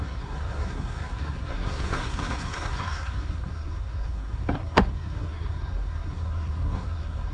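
A BMW saloon car rolls up slowly and stops, with a low engine rumble and tyre noise that swells for a couple of seconds. About four and a half seconds in come two sharp clicks close together, the loudest sound here, like a car door unlatching, and a fainter click follows near the end.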